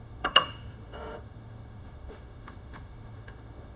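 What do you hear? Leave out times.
A metal tool block holding a diamond dresser is set down on a metal sharpener platform.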